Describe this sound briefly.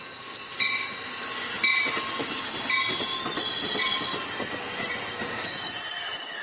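Amtrak California bilevel passenger train arriving.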